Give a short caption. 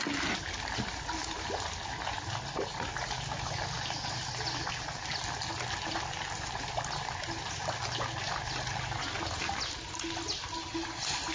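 Water trickling.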